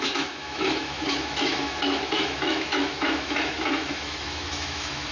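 Metal knocks and clacks, about three a second, from the cast-metal housing and adjuster of a 10-inch grinding mill being handled and worked by hand; they stop about four seconds in, leaving a steady low hum.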